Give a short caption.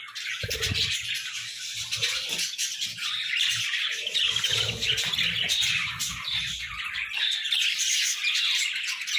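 A flock of budgerigars chattering and chirping nonstop, a dense high warbling of many birds at once.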